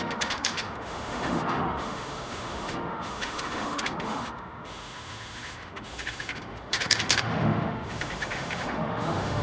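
Aerosol spray paint can spraying in hissing bursts with short breaks. Its mixing ball rattles as the can is shaken, just after the start and again around six and a half seconds in.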